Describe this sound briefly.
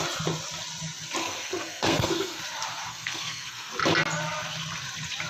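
Chicken in a spicy masala sizzling as it fries in a metal pot.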